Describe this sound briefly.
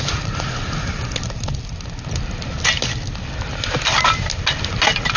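Glowing campfire coals being scooped and dropped into a metal barbecue pan while the fire crackles.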